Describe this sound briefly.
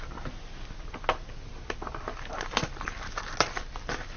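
Foil wrapper of a baseball card pack being torn open and crinkled by hand.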